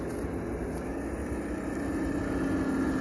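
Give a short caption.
Electric motor and gears of an RC crawler whining.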